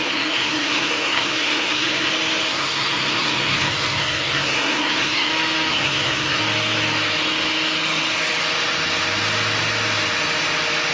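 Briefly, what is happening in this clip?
Electric hoof-trimming grinder running and cutting into a lame dairy cow's hind claw: a steady motor whine over a harsh grinding hiss.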